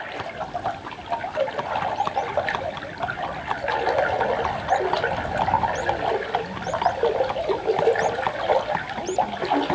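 Tidal water trickling and gurgling as the rising tide flows into the channel.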